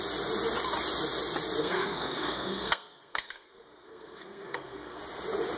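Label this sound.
rushing noise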